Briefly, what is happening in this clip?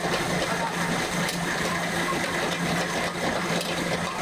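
Steady cooking noise at a fried-instant-noodle stall.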